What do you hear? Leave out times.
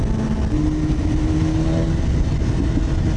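Sport motorcycle engine running at road speed, heard from the rider's seat over wind rush. The engine note climbs under throttle and drops sharply at gear changes several times, with slower falls as it eases off.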